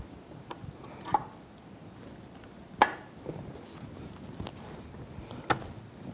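A few sharp clicks and light taps of metal on metal as the input shaft seal housing is worked down over the input shaft and pressed into the gear case by gloved hands. The loudest click comes about three seconds in.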